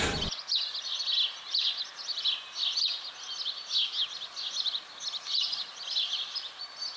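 Small birds chirping in a steady run of short, high chirps, several a second.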